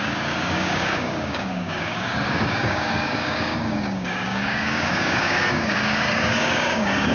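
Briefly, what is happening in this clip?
Heavy logging truck's engine labouring through deep mud.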